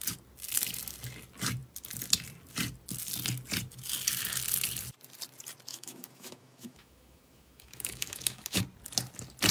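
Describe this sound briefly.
Hands squeezing and pressing slime, which gives rapid crackling and crunching clicks: first a foamy slime and a clear slime packed with plastic beads.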